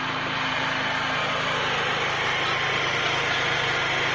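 MultiPro GGA-3900 gasoline generator running steadily. About three seconds in, a wire brush starts scrubbing the welded steel plate in short repeated strokes.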